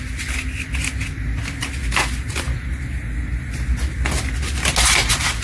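Paper dollar bills being handled and folded: soft rustling with scattered crisp snaps. A sharp click comes about two seconds in, and the loudest rustling comes near the end.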